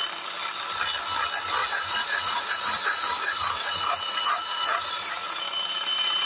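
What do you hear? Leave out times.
Electric hand mixer with twin wire beaters whipping coffee, sugar and hot water in a glass bowl for dalgona coffee: a steady, high-pitched motor whine.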